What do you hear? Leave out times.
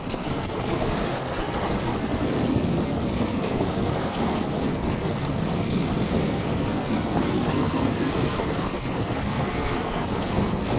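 Wind buffeting a phone's microphone, a loud, steady rumbling roar.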